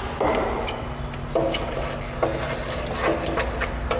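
Scattered metallic clicks and knocks of a ratchet with a Tite-Reach extension wrench and socket being worked down into a cramped engine bay toward a heat-shield fastener, a few sharp taps about a second apart over a faint steady low hum.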